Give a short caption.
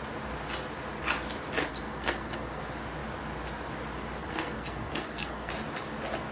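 Close-up eating sounds: irregular sharp clicks and crunches from chewing and from chopsticks tapping against a plate, over a low, steady room hum.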